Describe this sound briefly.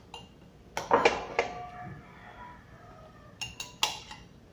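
A spoon clinking and scraping against a ceramic mug while scooping out ice cream.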